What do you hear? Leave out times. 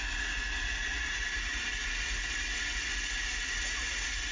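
Steam locomotive venting steam.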